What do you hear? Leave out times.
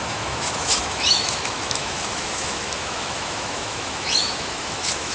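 Thin dyed paper pages of a handmade booklet being turned and handled, giving short crackling rustles. Behind them is a steady hiss of wind on the microphone.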